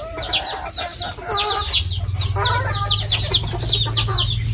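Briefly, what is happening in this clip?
Mini Thai bantam chickens clucking as they forage.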